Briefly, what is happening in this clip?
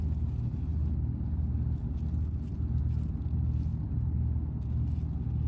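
Old heat pump outdoor unit running in heat mode, its Copeland scroll compressor giving a steady low hum and sounding rough. The technician takes the rough sound for a compressor that is failing mechanically and probably not long for this world.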